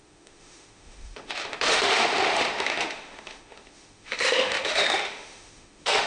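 Ice cubes scooped and tipped into a glass mixing glass, rattling and clattering in three separate pours, the ice for stirring the drink.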